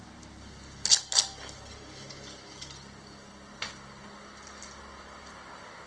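Two sharp clicks about a quarter second apart, then a fainter single click a few seconds later, over a steady low hum.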